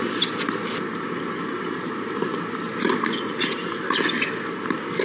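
Tennis balls struck by racquets in a rally: a sharp pop roughly once a second from about three seconds in, with a lighter ball bounce on the hard court just before the last hit. There is also a single sharp knock right at the start, against faint steady outdoor ambience.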